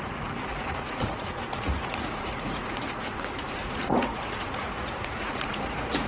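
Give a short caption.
Steady hiss of heavy rain, with soft eating sounds of someone eating by hand.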